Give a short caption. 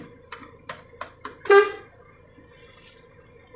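Several light clicks as the diagnostic laptop's menu is clicked through.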